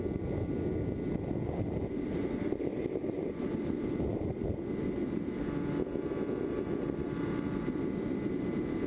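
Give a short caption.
Electric motor and propeller of a HobbyKing EPP foam FPV plane heard from its onboard camera in flight: a steady droning whir mixed with rushing air.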